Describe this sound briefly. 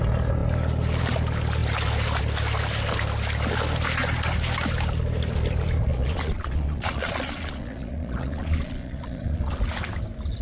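Water splashing and sloshing as a caught fish is handled in shallow paddy water and dropped into a bucket.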